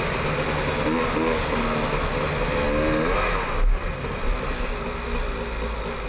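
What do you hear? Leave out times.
Dirt bike engine under way.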